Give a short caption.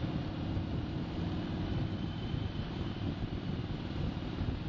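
A vehicle's engine and road noise at a steady cruise, loud and unchanging throughout.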